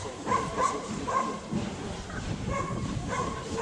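A dog barking repeatedly in short, high yaps.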